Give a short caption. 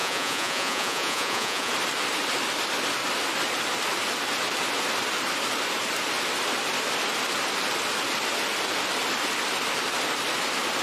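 Steady heavy rain: an even, dense hiss with no separate drops standing out.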